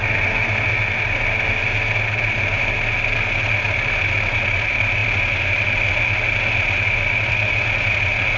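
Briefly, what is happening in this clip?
Air Tractor 402B's Pratt & Whitney Canada PT6A turboprop at takeoff power, heard from inside the cockpit: a steady, deep propeller drone with a steady high turbine whine, through the takeoff run and lift-off.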